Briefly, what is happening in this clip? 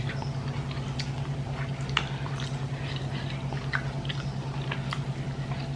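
Close-up chewing of a mouthful of bakso noodles and meatballs, with scattered light clicks of a metal fork and spoon against a ceramic bowl. A steady low hum runs underneath.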